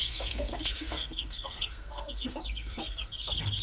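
Several newly hatched country-chicken (nattu kozhi) chicks peeping steadily: many short, high, downward-sliding cheeps in quick succession, overlapping one another.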